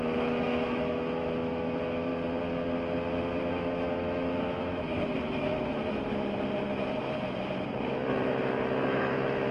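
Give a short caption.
Motorcycle engine running at cruising speed on the open road.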